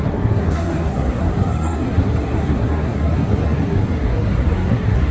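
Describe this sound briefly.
Downtown street ambience: a steady rumble of road traffic.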